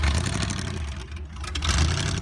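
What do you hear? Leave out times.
V8 engine of a homemade ride-on tractor running with a steady low rumble.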